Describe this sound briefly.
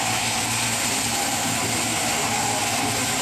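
Sheep-shearing handpiece on an overhead drive running steadily as its comb and cutter shear the fleece off a sheep, a continuous buzzing hum with a hiss.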